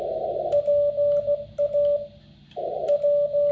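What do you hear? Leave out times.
Xiegu G90 transceiver.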